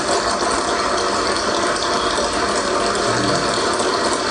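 A crowd applauding with steady clapping, heard through a television's speaker.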